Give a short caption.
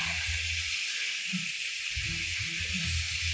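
Water spraying in a steady hiss from a hose spray nozzle, the jet striking plastic toy trucks and washing mud off them.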